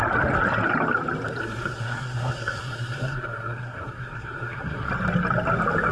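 Underwater bubbling: a steady stream of bubbles rising, over a low steady rumble.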